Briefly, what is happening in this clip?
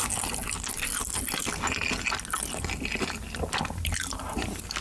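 Close-miked mouth sounds of chewing spicy cream-sauce tteokbokki and pasta noodles: wet, sticky chewing with crackles and crunches.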